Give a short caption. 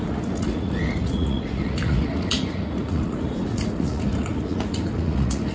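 Close-up eating sounds: a woman chewing rice and chicken curry, with wet squishing as her fingers mix rice into the curry on a steel plate.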